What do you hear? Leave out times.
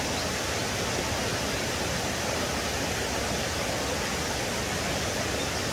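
Steady rushing of a mountain stream, an even wash of water noise.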